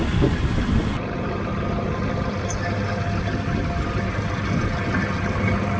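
Longtail boat engine running steadily underway, heard from the bow, with wind and water rush that drop away about a second in.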